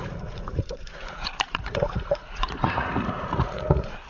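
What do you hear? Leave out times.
Underwater action-camera sound of a freediver descending: water rushing and gurgling over the camera, with frequent sharp clicks and knocks throughout.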